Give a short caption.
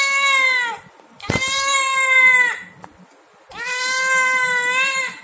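Siamese-pointed kitten meowing for food.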